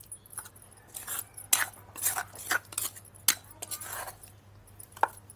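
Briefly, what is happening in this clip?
A steel spoon scraping ground chutney out of a stone mortar and knocking against a stainless steel container.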